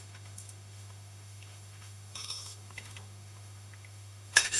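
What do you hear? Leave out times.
A fork and china plates clinking and scraping as chicken is served onto a plate of potato salad: a few short clinks.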